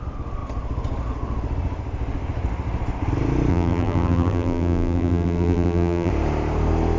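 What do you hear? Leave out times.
Lexmoto LXR 125 motorcycle engine pulling away.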